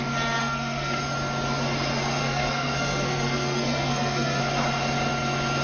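Rotary-ATC woodworking CNC router running: a steady machine drone with a steady high whine over it.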